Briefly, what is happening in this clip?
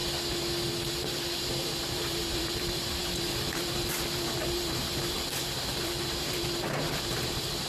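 A pot of soup at a rolling boil, with a steady hiss.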